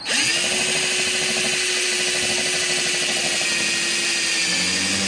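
Electric drill driving a bolt into the seam of a plastic washing-machine tub. It spins up to a steady whine, its note drops near the end as the fastener tightens, and it stops abruptly.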